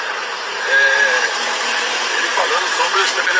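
A man's drawn-out, hesitant speech over a steady noisy background, played back through a phone's speaker.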